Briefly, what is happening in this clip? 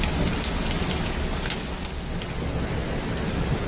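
Wood fire burning in a clay hobo stove.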